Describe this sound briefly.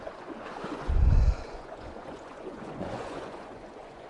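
Fast, shallow stream water rushing over shoals around a kayak, with repeated splashes of paddle strokes.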